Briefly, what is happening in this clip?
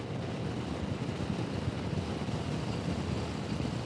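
Wind rushing over a helmet-mounted microphone while riding a Honda Forza 125 scooter, with its single-cylinder engine and road noise underneath. The rush grows gradually louder as the scooter gathers speed.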